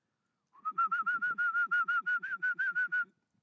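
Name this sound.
human whistle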